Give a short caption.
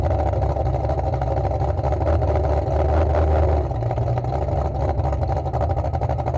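Demolition derby truck's engine idling, heard from inside the stripped cab.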